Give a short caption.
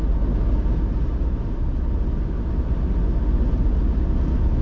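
Steady low rumble of road and engine noise from a car driving along a road.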